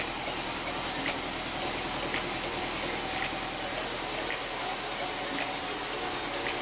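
Sawmill band saw and its drive running steadily, a layered mechanical hum with a faint tick about once a second.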